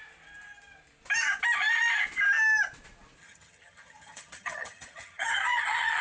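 A rooster crowing twice. Each crow lasts about a second and a half, with a rising-and-falling pitch in several segments. The first starts about a second in, the second near the end.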